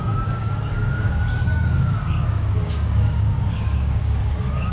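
Emergency-vehicle siren wailing: a single tone slowly rising, then falling away, and starting to rise again near the end. A steady low rumble runs underneath, with a few short bird chirps.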